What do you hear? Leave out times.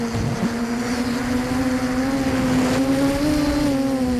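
Electric motors and propellers of an HK Scarab 360 FPV multirotor in flight, recorded by its onboard camera.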